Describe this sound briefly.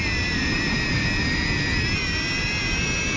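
FPV quadcopter's motors and propellers whining: several close pitches waver up and down together as the throttle changes, over a steady low rush of wind.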